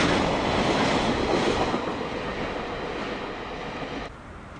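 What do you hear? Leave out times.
Freight train of tank wagons hauled by an EH500 electric locomotive running close by, loud.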